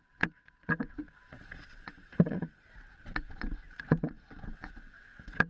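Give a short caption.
Feet splashing through shallow seawater: many irregular splashes as several people wade, with a steady hiss of water and wind beneath.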